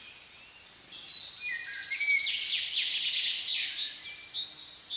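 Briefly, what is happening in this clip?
Several songbirds singing in overlapping phrases and rapid trills.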